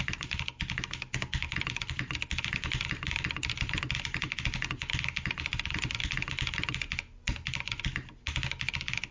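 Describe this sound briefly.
Fast, continuous typing on a FreeBird TKL mechanical keyboard with a top-mounted POM plate and PBT keycaps.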